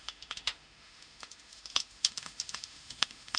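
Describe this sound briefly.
Camp cooking: irregular light taps and clinks of a utensil against a pan.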